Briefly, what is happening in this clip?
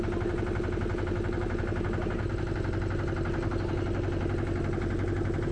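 Motorboat engine running steadily with an even hum.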